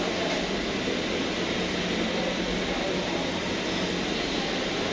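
Steady background din of a fast-food restaurant dining area: an even hum and hiss, like ventilation or air conditioning, with no distinct events.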